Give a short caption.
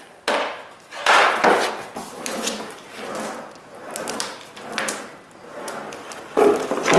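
Hand J-roller rolled in repeated strokes over a formica laminate sheet, pressing it down onto contact cement.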